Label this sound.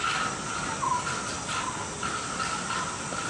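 bird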